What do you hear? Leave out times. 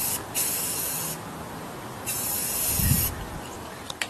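Aerosol can of Rust-Oleum satin black spray paint hissing in three bursts.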